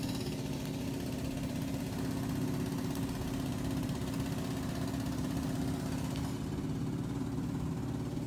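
A machine running with a steady low hum, unchanging throughout.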